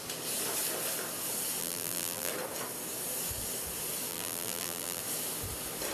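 Beef and vegetables stir-frying in a very hot wok over a gas burner: a steady loud sizzle and hiss that swells about half a second in as the oil flares up into flames for the flambé, with a couple of dull low thumps near the middle.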